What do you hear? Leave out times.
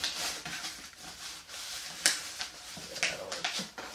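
Glossy paper flyers rustling and crackling as they are handled and flipped over a cardboard box, with several sharp crackles.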